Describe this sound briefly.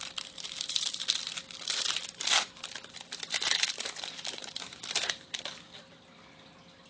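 Foil wrapper of a Topps Chrome baseball card pack being torn open and crinkled by hand.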